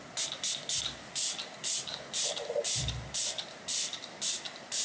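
Idun face mist and makeup-setting spray being pumped repeatedly onto the face: about a dozen short hissing puffs of fine mist, roughly two a second.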